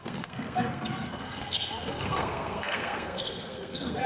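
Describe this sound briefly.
Basketball game sounds in a reverberant gym: voices of spectators and players calling out over a basketball being dribbled on the hardwood court.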